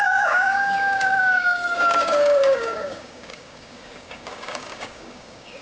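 A rooster crowing once, a long held crow of about three seconds that drops in pitch at the end. A few light knocks sound during it.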